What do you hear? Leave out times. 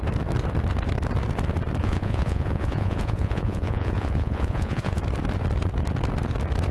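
Motorcycle riding at steady road speed: loud, steady wind rumble on the microphone over the sound of the engine.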